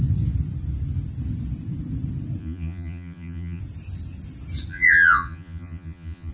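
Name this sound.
oriole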